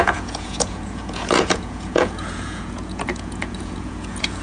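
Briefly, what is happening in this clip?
Clicks and clatter of plastic and metal parts as a Kirby vacuum's power nozzle is handled and fitted back onto the motor unit.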